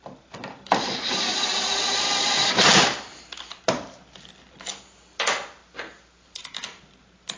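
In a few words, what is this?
cordless driver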